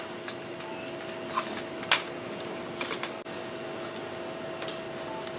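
A steady low hum holding two tones over a hiss, broken by a handful of short sharp clicks, the loudest about two seconds in and a quick cluster about a second later.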